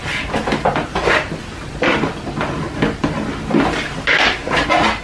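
Paper being bent over a metal ruler and handled on a tabletop: a few short rustles and light knocks, the loudest pair near the end.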